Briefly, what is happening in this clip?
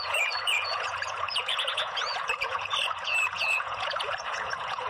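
Steady running water, like a trickling stream or small cascade.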